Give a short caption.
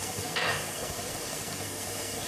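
Chopped onions and spices sizzling softly in oil in a nonstick frying pan.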